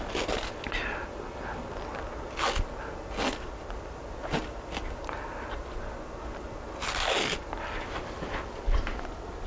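Tape being pulled off the roll and wrapped around a knee over stuck-on electrodes: scattered short crinkles and scrapes, with a longer, louder rasp about six and a half seconds in.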